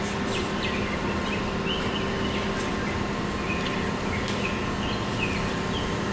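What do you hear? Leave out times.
Steady room hum with fixed tones, like a ventilation system, and faint short high chirps and a few light clicks scattered through it.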